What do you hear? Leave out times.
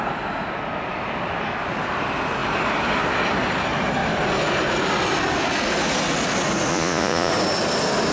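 Boeing 737 jet airliner on low final approach, its engines growing from a distant rush to a steady loud roar with a high whine that shifts in pitch as it passes close overhead.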